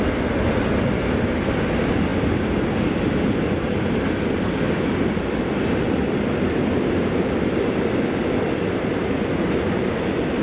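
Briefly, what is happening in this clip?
Freight trains rolling past on an electrified line: the steady rumble and clatter of wagon wheels on the rails.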